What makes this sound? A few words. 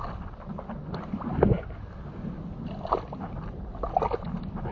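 footsteps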